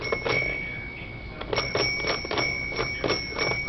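Battery-operated vintage Handi-Craft toy telephone ringing its bell: sharp strikes about three times a second over a steady high ring, with a short pause about a second in.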